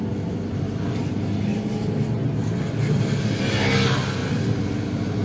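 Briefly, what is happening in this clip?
Steady engine and road noise from a vehicle riding through light town traffic, with motorcycles around it. Early on, a passing engine's pitch falls.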